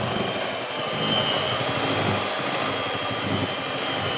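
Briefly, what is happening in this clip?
Bosch electric hand mixer running, its beaters whisking thick chocolate cake batter in a bowl, with a steady motor whine.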